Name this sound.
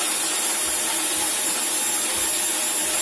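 blender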